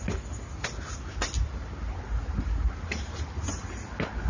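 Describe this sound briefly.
Footsteps climbing concrete stairs.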